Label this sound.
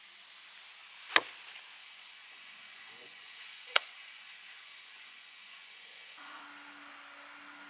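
golf club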